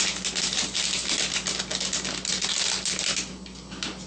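Dried rosemary shaken and tapped out of a plastic sachet into a small plastic pot: a quick, dense run of dry crackling ticks and packet crinkle that stops about three seconds in.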